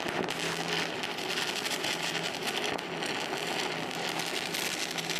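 Aluminum stick electrode arc welding on DC electrode-positive, with the base metal and rod preheated: the arc gives a steady, dense crackle and sizzle, with a faint low hum underneath.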